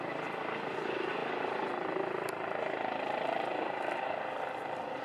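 Military helicopter hovering, with a steady sound of rotor and turbine. A brief click about two and a half seconds in.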